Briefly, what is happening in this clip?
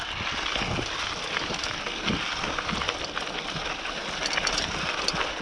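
Wind buffeting the microphone over mountain bike tyres rolling on dirt and gravel, with scattered short clicks and rattles from the bike.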